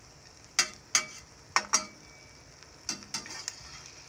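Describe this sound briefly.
An egg sizzling in a stainless steel frying pan, with a metal spatula scraping and clicking against the pan as it is worked under the egg.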